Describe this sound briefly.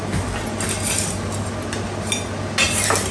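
A cleaver scraping and tapping on a plastic cutting board as chopped crispy pork belly is scooped onto a plate: a string of irregular clicks and knocks.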